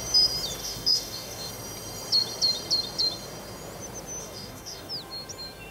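Small birds chirping outdoors: scattered short, high chirps and quick downward-sliding notes, with a quick run of four notes about two seconds in, over a faint low background hum.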